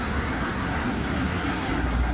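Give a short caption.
City street traffic noise: a steady hiss of road traffic.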